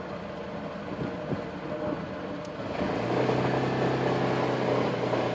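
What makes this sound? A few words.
scooter engine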